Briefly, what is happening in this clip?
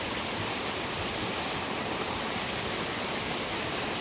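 Fast river water rushing over rocks through small rapids, a steady rush.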